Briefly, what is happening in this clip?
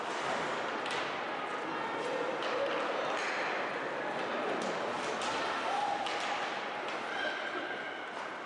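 Ice hockey game in an echoing indoor rink: spectators calling out and chattering indistinctly, with repeated thuds and slams of the puck and sticks against the boards.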